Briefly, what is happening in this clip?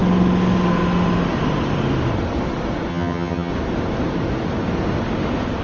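Diesel pickup truck engine running under way.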